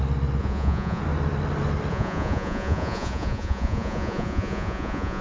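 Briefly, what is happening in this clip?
Queensland Rail Tilt Train approaching over steady rumbling running noise.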